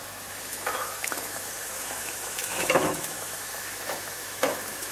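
Small doughnuts frying in a pan of oil with a faint sizzle, broken by a few soft clicks and a louder knock about three seconds in as a fork works in the pan to lift out a doughnut.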